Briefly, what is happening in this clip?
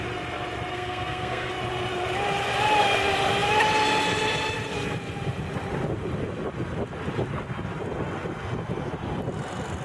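Radio-controlled Spartan speedboat running fast across choppy water.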